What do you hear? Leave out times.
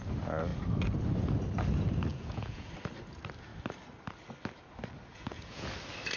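Footsteps crunching and scraping on icy, snow-crusted ground, heard as many irregular sharp clicks.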